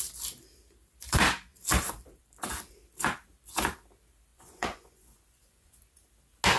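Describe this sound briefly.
Kitchen knife chopping an onion on a plastic cutting board.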